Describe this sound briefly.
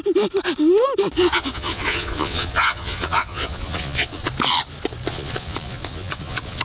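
Loud, wet chewing and lip-smacking of roasted chicken, a dense run of clicks and smacks.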